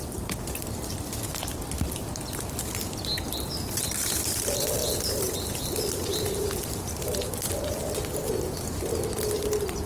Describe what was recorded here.
The area here at the ''Stachel'' forest reserve can only be reached on foot. The hike leads across extensive meadows to the edge area between open country and the forest area where this recording was made. This field recording was recorded with a tree ear microphone setup. This extraordinary living space has always fascinated me. Now I am trying to make these unique moments audible for now and for the future of this very special place here in this protected area.